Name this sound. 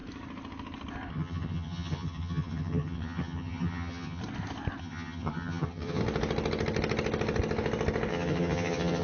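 engine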